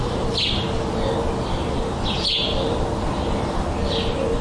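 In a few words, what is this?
bird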